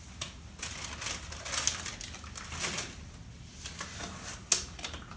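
Sterile gloves being put on: irregular crinkling and rustling of the gloves and their packaging, densest a second or two in, with a sharper click about four and a half seconds in.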